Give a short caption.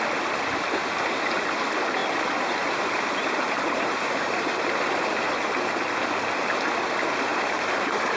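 A steady rushing noise like running water, even throughout.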